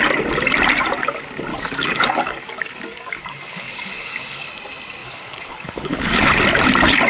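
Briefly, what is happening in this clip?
Underwater bubbling of a scuba diver exhaling through a regulator.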